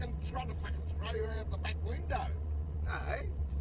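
Car engine droning steadily, heard from inside the cabin while driving, with a man's voice exclaiming over it.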